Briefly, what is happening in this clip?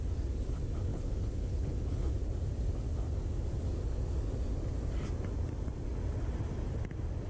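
Surf breaking on a sandy beach, a steady low roar with a faint hiss above it.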